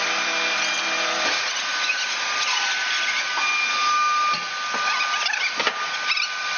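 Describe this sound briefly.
Open-die forging press running steadily while working a red-hot ring on a mandrel, a machine whine and hiss with several steady tones.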